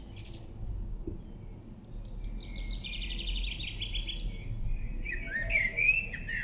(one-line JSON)
{"title": "Mont-Saint-Guibert, Belgique - Blackbird", "date": "2016-05-26 20:40:00", "description": "In the cemetery of Mont-Saint-Guibert, a blackbird is giving a beautiful concert. Trains are omnipresent near everywhere in this small city.", "latitude": "50.64", "longitude": "4.61", "altitude": "81", "timezone": "Europe/Brussels"}